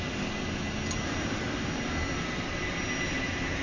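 Twin turbofans of an Embraer Phenom 300E running on the ground, heard from the cockpit: a steady jet rush with a few high tones. The left engine is spooling up after light-off toward self-sustaining speed while the right engine idles.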